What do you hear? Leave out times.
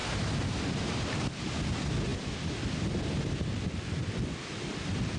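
Strong wind buffeting a camcorder microphone with a heavy low rumble, over surf breaking on a rocky shore. The sound dips sharply for a moment just after it begins.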